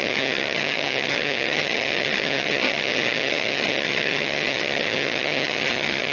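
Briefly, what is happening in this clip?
Waterfall.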